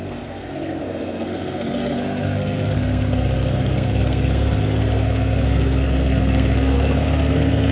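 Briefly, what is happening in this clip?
John Deere farm-stock pulling tractor's engine working hard under load as it drags a weight-transfer sled.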